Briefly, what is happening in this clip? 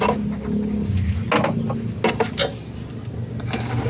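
Ratchet wrench clicking and metal tools clinking in irregular bursts while bolts are undone to take the timing belt cover off a Mitsubishi T120SS engine.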